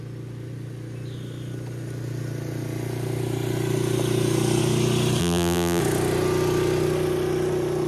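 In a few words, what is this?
engine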